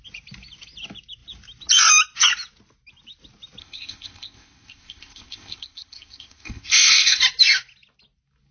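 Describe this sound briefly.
Young cockerels attempting to crow.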